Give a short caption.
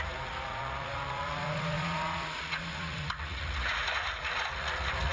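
Subaru Impreza rally car's flat-four engine revving hard under acceleration.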